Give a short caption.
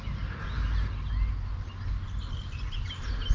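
A hooked trout splashing at the water's surface as it is reeled to the bank and netted.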